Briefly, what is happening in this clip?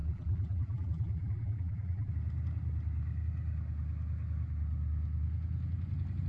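The 6.2-litre V8 diesel engine of a 1990 Chevrolet K1500 pickup running: a steady low rumble of fast, even firing pulses.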